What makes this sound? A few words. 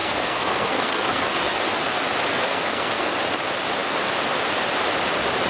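rain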